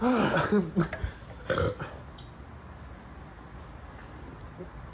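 A man belching: a drawn-out, pitched burp lasting about a second, followed by a shorter one about a second later.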